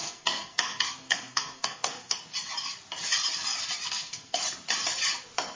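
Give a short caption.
Metal spatula scraping against a metal kadai in quick repeated strokes, scrambling beaten eggs in sizzling oil.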